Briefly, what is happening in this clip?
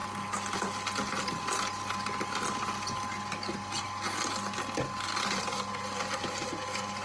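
Irregular knocks and clicks of kitchen utensils and food being handled while smoothie ingredients are prepared.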